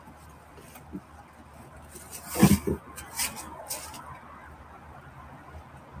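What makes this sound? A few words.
packaging rustle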